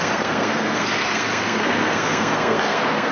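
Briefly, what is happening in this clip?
Ice hockey rink sound: a loud, steady rushing noise of play on the ice.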